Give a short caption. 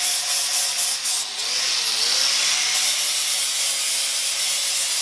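Power sander working on car bodywork.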